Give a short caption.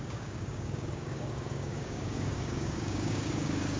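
Street traffic: motorbike and car engines running and passing, with people's voices in the background.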